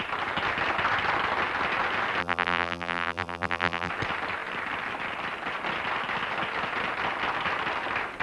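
A roomful of people applauding, a dense steady patter of hand claps that eases a little over the later seconds.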